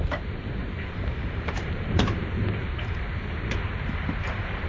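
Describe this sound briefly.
A steady low rumble runs under the scene, with a few brief sharp clicks or knocks scattered through it.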